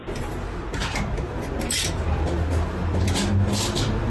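A few short metallic clicks and clinks from a 14 mm socket and ratchet tightening an oil drain plug, over a low steady hum.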